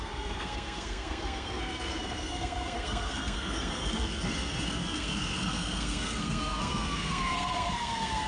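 NYC Subway R160B train with Siemens propulsion arriving and braking: its motor whine falls steadily in pitch over a rumble of wheels on rail, loudest midway as it draws alongside.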